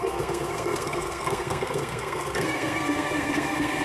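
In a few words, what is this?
stand mixer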